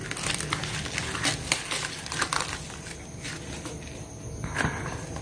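Paper crumpled by hand in a string of short, irregular crinkles as the used paper lining of a small plastic gecko tub is pulled out and balled up.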